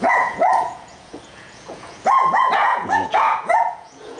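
Dog barking: two quick barks near the start, then a fast run of about eight barks from about two seconds in.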